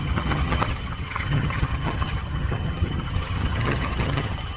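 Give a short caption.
Motorcycle riding along a rough dirt and gravel track.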